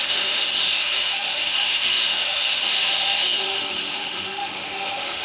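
Car engine held at high revs, the revs surging up and down in short steps, with the drive wheels spinning and scrubbing on loose dirt as the car spins donuts.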